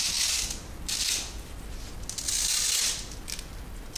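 Velcro hook-and-loop strips ripping apart in a few separate rasping pulls as a mesh intercooler screen is peeled off its guard, the longest pull about two and a half to three seconds in.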